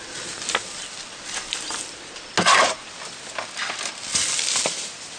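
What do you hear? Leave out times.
A shovel scooping and throwing loose soil into a wooden raised bed.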